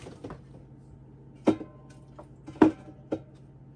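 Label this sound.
glass bottles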